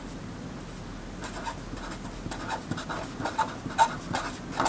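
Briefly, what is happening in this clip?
Pen writing by hand on paper: a run of short, faint scratchy strokes as words and figures are written out.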